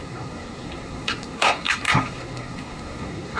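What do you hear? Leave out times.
Crab leg shells cracking and snapping as they are broken open and the meat is picked out by hand: irregular sharp snaps and clicks, close to the microphone.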